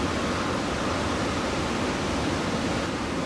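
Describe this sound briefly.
A steady, even rushing noise with no engine note heard.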